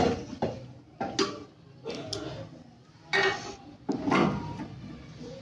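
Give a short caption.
Screwdriver and metal parts clicking and clattering as a microwave oven's magnetron is screwed onto its sheet-metal mounting bracket. The knocks come irregularly.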